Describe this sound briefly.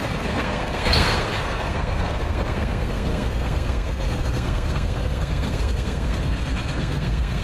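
Freight train cars rolling past on the track: a steady, loud rumble of wheels on rail.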